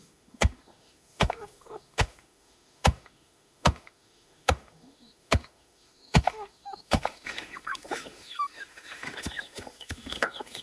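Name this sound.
chopping, chickens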